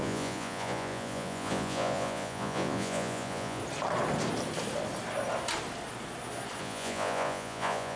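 Bowling alley sound: balls rolling down the lanes and pins clattering, with several sharp knocks and crashes, the loudest a little past five seconds in.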